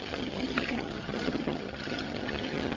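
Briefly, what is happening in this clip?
Riding noise from a mountain bike on a trail: a steady rumble of wind buffeting the action camera's microphone and tyres running over the ground.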